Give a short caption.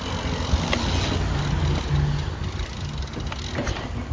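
Mountain bike riding noise picked up by a handlebar-mounted phone: steady rushing noise and rumble from the ride, with a few sharp rattles and knocks.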